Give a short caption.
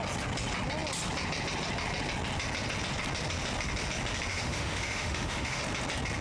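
Wild mouse roller coaster car climbing the chain lift hill: a steady, loud mechanical rattle of the lift, mixed with voices and fairground noise. The sound grows a little duller in its upper range near the top of the climb.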